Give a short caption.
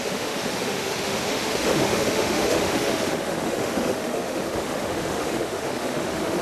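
Steady rush of river water running over rock ledges and small waterfalls.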